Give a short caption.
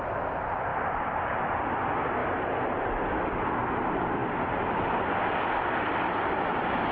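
Lockheed C-130J Super Hercules' four turboprop engines droning as it flies low overhead on approach.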